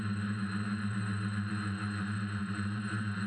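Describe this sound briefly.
DJI F450 quadcopter's electric motors and propellers running in flight, heard up close from the camera on its frame: a steady, even-pitched hum with a low tone and its overtone over a hiss.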